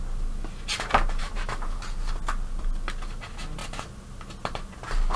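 Paper rustling and light taps as a paperback coloring book is handled on a wooden table, with a few short clicks about half a second in and a louder swish of a page being turned near the end.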